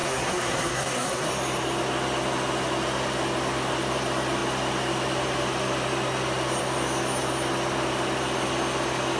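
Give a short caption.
Robotic deburring cell at work: a spindle grinding and cutting slag and burrs off a metal casting, a loud steady grinding noise over a constant machine hum.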